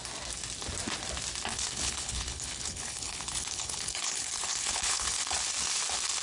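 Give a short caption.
Cut garlic scapes sizzling in hot oil in a nonstick wok as they are stirred with a spatula, with scattered clicks of the spatula against the pan. The sizzle grows steadily louder as the pan heats.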